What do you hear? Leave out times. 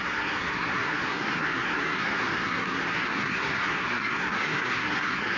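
Audience applauding steadily.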